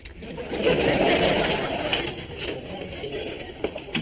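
Studio audience laughing: the laughter swells about half a second in, peaks for about a second, then dies down.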